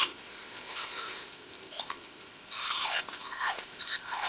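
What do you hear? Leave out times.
Raw red apple being chewed with a steady, crisp crunching.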